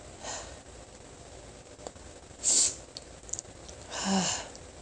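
A woman's nose and breath: a faint breath, then one short, sharp sniff about two and a half seconds in, and a short voiced sigh near the end. The sniffles come from powder she has sniffed up her nose to make herself sneeze.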